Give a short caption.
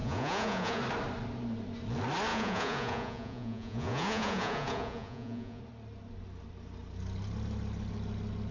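Lamborghini Huracán LP610-4's 5.2-litre V10 breathing through an Akrapovič titanium exhaust, revved in short blips from idle. Each rev rises and falls quickly. There are four blips in Strada mode.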